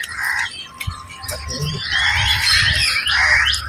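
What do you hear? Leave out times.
Birds chirping over and over.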